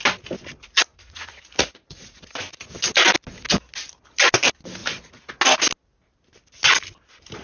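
Duct tape being pulled off the roll and torn into strips: a run of brief rips and a few longer pulls lasting up to half a second, with small knocks in between.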